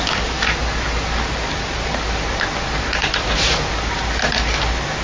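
Light clicks and taps of a small screwdriver and tiny screws handled against a white MacBook's plastic bottom case, while its screws are undone. There are a few single clicks, a quick run of three about three seconds in, and a louder double click near the end.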